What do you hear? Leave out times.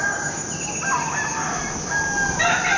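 Roosters crowing again and again, their calls at times overlapping, with a steady high-pitched drone underneath.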